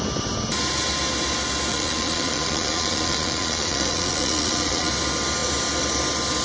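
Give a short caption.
Steady flight-line machine noise of turbine and engine units around HH-60 Pave Hawk helicopters, a constant hum with several high whining tones.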